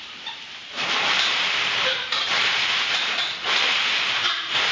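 Home-built giant robot running briefly with its legs disconnected, as a clearance check. Four hissing bursts of about a second each, with short pauses between them.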